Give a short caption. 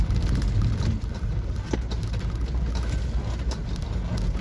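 Compact camper van driving down a rough dirt and gravel track: a steady low rumble of engine and tyres, with many small clicks and ticks from stones and loose surface under the wheels.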